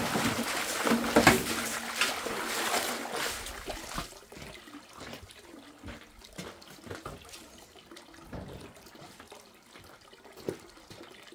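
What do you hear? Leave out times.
Water running and splashing, with scattered clicks and knocks.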